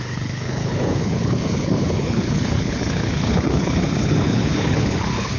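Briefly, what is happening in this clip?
Motorcycle engine running with wind rush on the microphone while riding a rough mountain road.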